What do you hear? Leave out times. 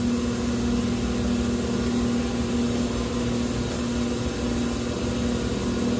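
Large hydraulic molding machine running, its hydraulic pump and motor giving a steady hum with a few fixed tones, unchanging throughout.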